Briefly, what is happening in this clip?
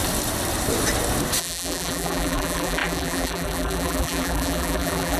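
Cabbage-and-egg omelettes and slices of bread sizzling steadily in oil on a flat-top griddle.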